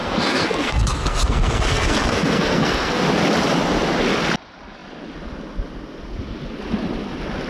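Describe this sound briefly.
Wind buffeting the microphone over sea water lapping around the wading angler, loud and gusty.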